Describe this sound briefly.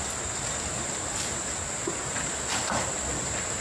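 Chickens clucking softly now and then over a steady high insect drone, with scattered light clicks and rustles.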